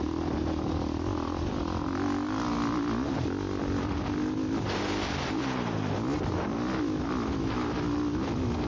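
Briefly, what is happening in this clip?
Motocross bike engine revving on the track, its pitch rising and falling again and again as the throttle is opened and closed.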